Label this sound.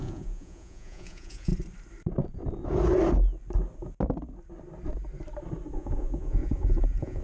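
canoe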